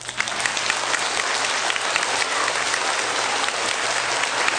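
An audience of schoolchildren applauding: dense, even clapping that breaks out suddenly and holds steady.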